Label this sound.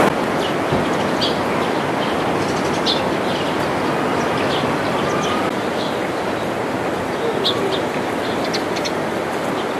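ambient noise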